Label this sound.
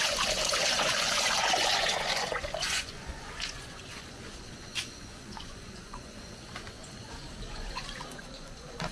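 running water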